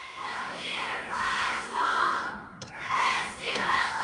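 A large group of children shouting and cheering together, coming in suddenly with a short dip a little before the three-second mark.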